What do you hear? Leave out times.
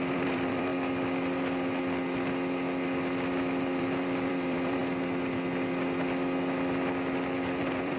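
Yamaha outboard motor running steadily at high speed, its pitch held constant, with water rushing and spraying off the hull and wake.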